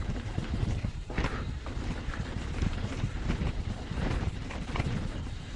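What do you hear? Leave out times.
Wind buffeting the camera microphone and knobby tyres rumbling over a dirt singletrack as a YT Decoy electric mountain bike descends, with scattered knocks and rattles from the bike over bumps.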